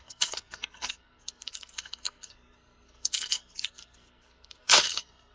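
Plastic wrapper of a baseball card pack crinkling in the hands, then tearing open in two louder rips near the end.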